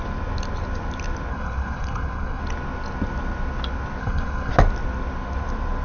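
Close-miked grilled inasal chicken being pulled apart by hand: small moist crackles and clicks of skin and meat tearing, with one sharp click about four and a half seconds in. A steady low hum runs underneath.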